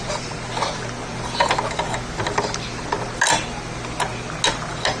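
Small clicks and taps of the bobbin case being fitted back into the bobbin area of a Singer Patchwork sewing machine. There are faint taps at first, then three sharp clicks in the second half, the first of them the loudest.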